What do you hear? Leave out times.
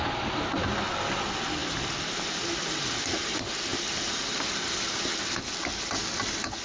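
A long metal spoon stirring tomatoes in an aluminium wok, clinking and scraping against the pan at irregular moments, over a steady sizzle as the tomatoes fry down to a soft sauce.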